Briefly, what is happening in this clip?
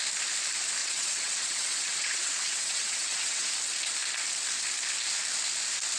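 Heavy rain pouring down and splashing on paved ground: a steady, dense hiss that holds at the same level throughout.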